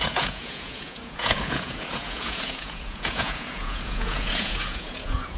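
Dirt and charcoal being worked over a smouldering charcoal kiln: a few sharp knocks and scrapes, with a hissing, rushing noise building in the middle as dirt is thrown on to put out flare-ups.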